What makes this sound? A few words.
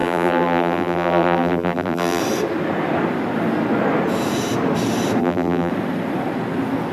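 ambient noise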